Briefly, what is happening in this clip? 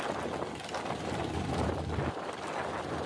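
Dragster engine running at the starting line while staging.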